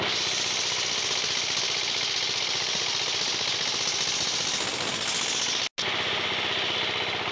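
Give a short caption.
Vertical band sawmill.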